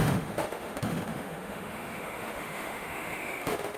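Mascletà firecrackers going off in a continuous crackling barrage, with a loud bang just after the start, more about half a second and a second in, and another near the end.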